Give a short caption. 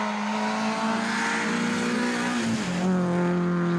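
Rally cars on a gravel stage, engines revving hard and climbing in pitch. The note drops at each gear change, several times over, as the cars pass and pull away.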